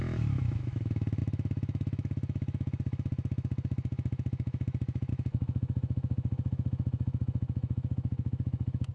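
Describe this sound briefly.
2012 KTM Duke 125's single-cylinder four-stroke engine, breathing through its modified stock exhaust, starts up and idles steadily.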